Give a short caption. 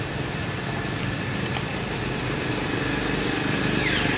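Forest ambience: birds calling.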